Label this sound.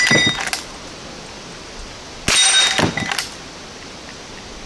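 rifle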